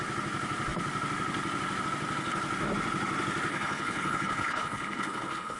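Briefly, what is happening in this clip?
Suzuki Satria FU motorcycle engine running under way.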